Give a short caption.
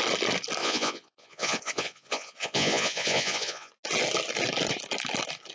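Clear plastic bag of diamond-painting rhinestones being handled and crinkled, a crackling rustle in a string of bursts with short pauses between them.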